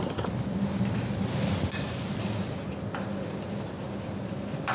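Metal clicks and clinks from a drill bit being swapped in a keyless drill chuck on a wood lathe's tailstock: a handful of separate sharp taps, the loudest about two seconds in.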